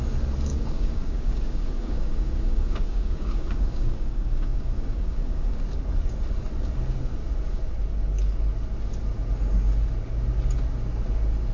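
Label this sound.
vehicle engine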